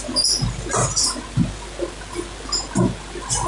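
Printed fabric being spread out and smoothed by hand on a table: a few short, soft rustles and brushes, spaced apart.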